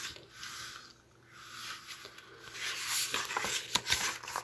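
Pages of a large picture book being handled and turned: soft paper rustling with a few light clicks, busier in the second half.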